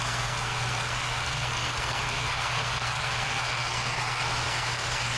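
HO scale model trains running around their track loops: a steady whir of small electric motors and wheels on rail, with a low steady hum underneath.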